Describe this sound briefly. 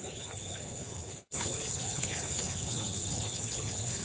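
Rural outdoor ambience: a steady high insect buzz over a low rumble, with a few faint bird chirps.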